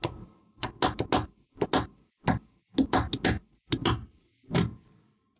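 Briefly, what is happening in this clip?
Small magnetic balls clicking and snapping together as they are fitted into a model. The clicks come sharp and irregular in quick clusters.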